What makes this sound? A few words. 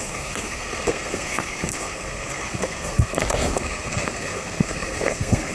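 footsteps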